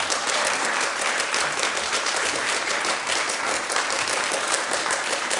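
An audience applauding, a steady mass of clapping.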